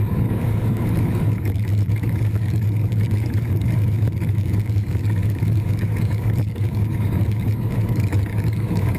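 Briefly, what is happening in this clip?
Loud, steady wind rush and tyre rumble of a mountain bike being ridden at speed, picked up by a camera riding on the bike.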